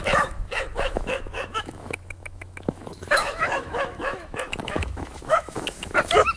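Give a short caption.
Village dogs in a chained dog yard barking.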